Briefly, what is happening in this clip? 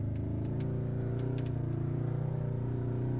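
Side-by-side UTV engine running under way on a rough dirt trail, its pitch rising and falling several times as it speeds up and eases off. Scattered ticks and clatter from the machine rattling over the ground.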